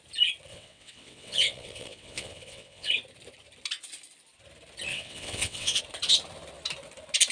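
Budgerigars giving short, high chirps, a few spaced a second or more apart, with wing flaps and rustling as the birds flutter down onto a hand. A quick burst of rapid pulses comes near the end.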